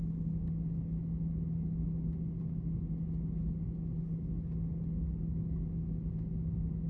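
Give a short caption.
Cabin noise of an Airbus A321 airliner taxiing: a steady low hum with rumble beneath it.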